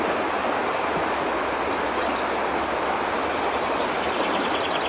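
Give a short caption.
Steady rush of flowing river water, even throughout.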